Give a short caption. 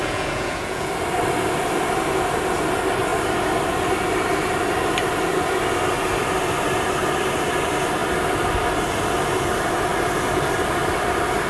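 Dog grooming dryer running steadily, blowing air with a constant whine over the rush of the airflow.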